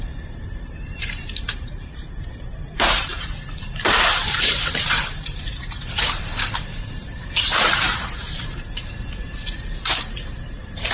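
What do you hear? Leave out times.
Machete hacking and trimming a young wild salak palm stem: irregular sharp cuts and swishes.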